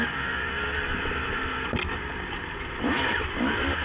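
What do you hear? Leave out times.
Yamaha YZ250 two-stroke dirt bike engine revving up and falling back again and again while riding a trail. A few sharp knocks cut through it.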